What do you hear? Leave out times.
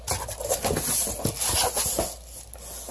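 Cardboard box flaps handled with a few knocks.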